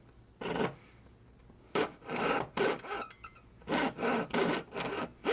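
Jeweler's saw (Haymaker saw frame) cutting a silver band on a wooden bench pin: short rasping back-and-forth strokes. They start about half a second in and come in three groups with brief pauses between them.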